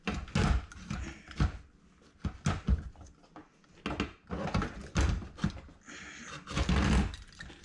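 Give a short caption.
Dishwasher pump and motor assembly being worked into the plastic sump at the base of the tub: a run of irregular plastic knocks, clunks and rattles as it is wiggled into place.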